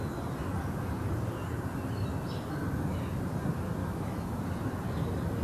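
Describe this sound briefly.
Steady low-pitched storm noise outdoors.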